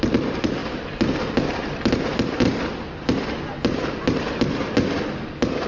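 Fireworks going off in a rapid, irregular string of sharp bangs, two or three a second, as small shells fired in quick succession burst overhead.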